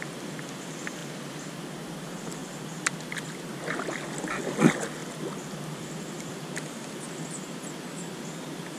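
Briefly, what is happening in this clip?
Kayak paddle being handled.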